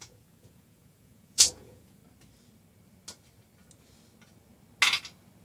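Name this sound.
pressure canner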